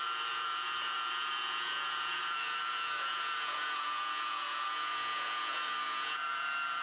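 Vitek electric meat grinder running under load as meat is pushed through it: a loud, steady motor whine, its pitch dipping slightly just after it starts and then holding.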